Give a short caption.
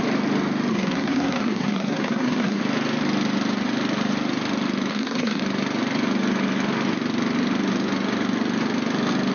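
Riding lawn mower engine running steadily at an even speed.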